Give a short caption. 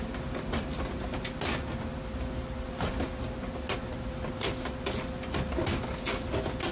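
Irregular clicks, taps and plastic clatter of a laser printer being taken apart by hand: a screwdriver working at its screws and plastic housing parts and circuit boards being handled. A faint steady hum runs underneath.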